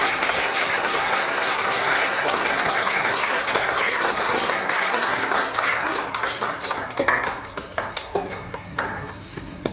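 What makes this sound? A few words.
applause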